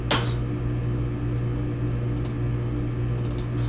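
Computer mouse and keyboard clicks: one sharp click about a third of a second in, then a few faint clicks, over a steady low hum.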